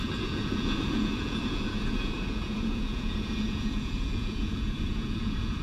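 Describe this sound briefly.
Double-stack container well cars of a CSX intermodal freight train rolling past on the rails.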